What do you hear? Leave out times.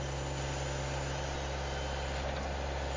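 Yanmar compact tractor's diesel engine running steadily while its front loader works a dirt pile.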